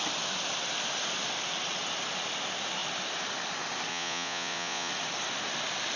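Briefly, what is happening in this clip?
Water pouring steadily over the face of a low concrete causeway and churning white into the stream below: a continuous even rush of falling water.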